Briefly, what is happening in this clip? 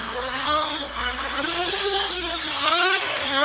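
Small nitro engine of a Sportwerks Chaos 1/16 RC buggy revving up and down as it laps the track, its pitch rising and falling over and over.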